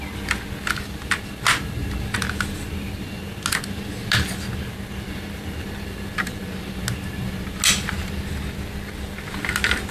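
Light clicks and snaps of a diecast Mercedes-Benz S-Class W140 model car being handled, its opening doors, bonnet and boot worked by hand. Three sharper clicks come about one and a half, four and a half and seven and a half seconds in, the last the loudest.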